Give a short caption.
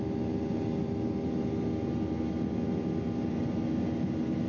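Airliner's turbofan engines and rushing air heard from inside the passenger cabin while climbing after takeoff. It is a steady, unbroken drone with several constant hum tones and a thin high whine.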